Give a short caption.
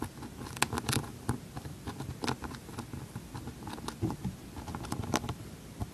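Dwarf hamster gnawing and chewing a shelled peanut: runs of quick, irregular tiny crunches and clicks as its teeth work the nut.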